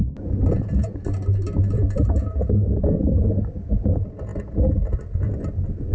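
Muffled underwater noise: low rumbling water movement with a steady run of irregular knocks and scrapes, as a metal sand scoop digs through rocks and gravel on the riverbed.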